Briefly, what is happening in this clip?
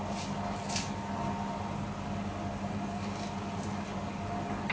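A wooden spatula stirs and scrapes sponge gourd and mushrooms in a nonstick frying pan, making scattered clicks and scrapes.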